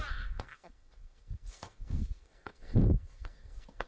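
A short cry that falls in pitch just as the shot goes up, then a basketball thudding on the concrete driveway a few times, loudest about three seconds in.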